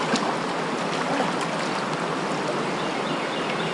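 Steady rush of flowing creek water, with a faint click about a third of a second in.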